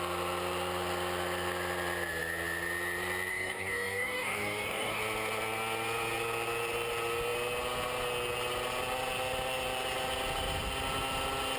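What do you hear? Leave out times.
Motorbike engine running at low speed.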